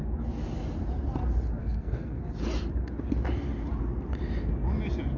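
Steady low background hum of an outdoor court with faint, distant voices; no clear ball strikes.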